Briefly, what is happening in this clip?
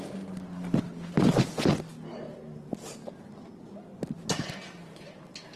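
Footsteps and scuffs of a person moving fast while carrying a phone, with sharp knocks of handling on the microphone.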